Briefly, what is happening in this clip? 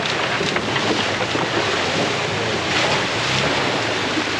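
Toyota FJ Cruiser driving through a shallow muddy creek, its tyres splashing and churning through water and mud.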